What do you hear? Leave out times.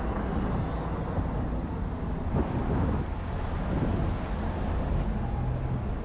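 Street traffic.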